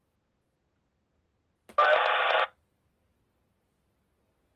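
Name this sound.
radio scanner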